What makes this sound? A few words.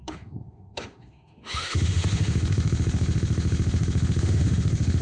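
motorcycle engine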